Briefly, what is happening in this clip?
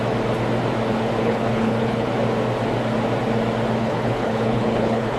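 A steady mechanical hum with a low drone, like a running fan or air unit, holding even throughout.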